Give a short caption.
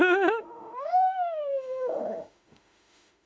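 A Maltese howling in a wolf-like way: two long howls.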